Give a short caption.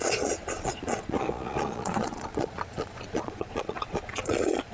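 Close-miked eating: chewing and smacking a mouthful of mixed rice.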